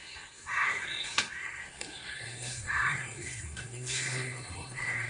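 Crows cawing, four or so faint separate caws about a second or more apart, over a faint low hum.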